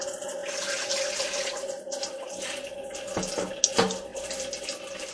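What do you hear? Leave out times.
Broth sloshing and splashing as a spoon stirs chicken and water in a stainless steel stockpot.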